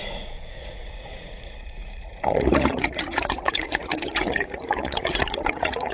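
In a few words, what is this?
scuba regulator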